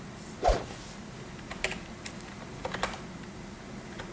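Computer keyboard typed on in a few scattered, faint taps, with one sharp, much louder click about three-quarters of a second in.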